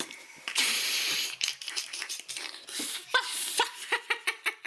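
A person's voice: a loud breathy rush about a second in, then from about three seconds in a rapid run of short rhythmic vocal pulses, about five a second and speeding up.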